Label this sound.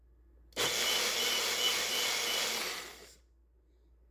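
blender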